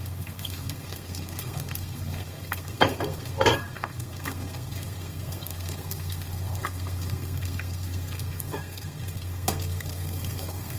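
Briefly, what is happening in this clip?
Battered tofu deep-frying in hot oil in a pan, a steady crackling sizzle.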